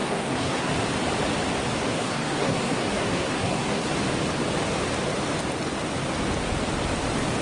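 Mountain stream rushing over rocks in small cascades: a steady, even sound of running water.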